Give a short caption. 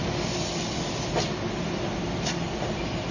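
A few sharp metallic knocks of steel on steel, the first one ringing briefly, over a steady background hum.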